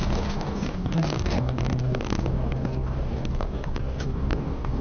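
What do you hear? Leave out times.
Rally car's engine running hard, heard from inside the cabin on a gravel stage, with tyre and gravel noise and many small clicks of stones under the car.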